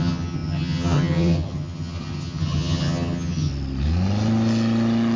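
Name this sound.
race engine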